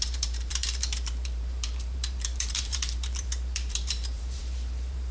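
Typing on a computer keyboard: a quick, uneven run of key clicks that stops about four seconds in, over a steady low hum.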